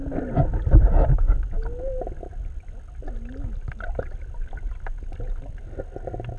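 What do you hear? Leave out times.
Water sloshing and rushing against an underwater camera housing, heard muffled.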